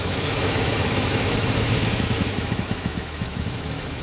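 Classic Mercedes-Benz engine running unevenly, with an irregular beat in the second half. It runs rough after the car ran out of fuel, which the owners put down to sediment drawn up into the fuel system.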